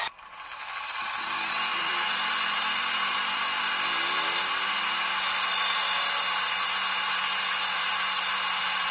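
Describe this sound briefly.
Manual metal lathe running, its tool turning down a metal shaft: a steady whine with several constant tones over a hiss.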